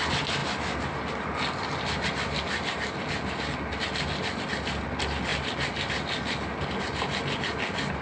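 Disposable-gloved palms rolling pork and beef mince into meatballs, a quick rhythmic rubbing of several strokes a second that stops near the end.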